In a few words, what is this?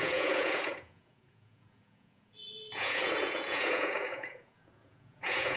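sewing machine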